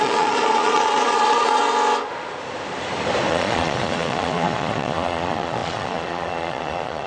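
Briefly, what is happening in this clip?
A VIA Rail GE P42DC locomotive passes at about 68 mph, sounding its horn in long blasts.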